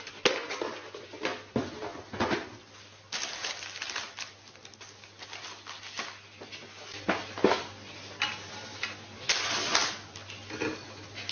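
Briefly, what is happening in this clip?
Unboxing a Hario V60 pour-over kit: plastic wrapping crinkling and cardboard packaging rustling in several bursts, with light knocks and taps as the glass server and other pieces are handled and set down on a wicker table.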